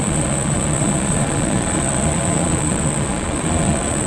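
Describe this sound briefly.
Steady engine drone and road noise inside a moving car's cabin at cruising speed, with a high thin hiss that drops out briefly several times.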